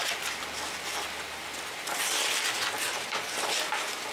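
Paper pages of a printed instruction booklet being turned by hand: a faint rustle with a few light flicks, a little louder about two seconds in.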